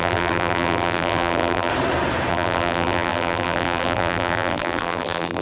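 Steady outdoor urban background noise heard from a balcony, an even hiss and rumble with no distinct events, and a few faint clicks near the end.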